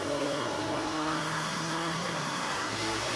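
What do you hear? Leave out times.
Nissan 350Z's 3.5-litre V6 engine at full track pace.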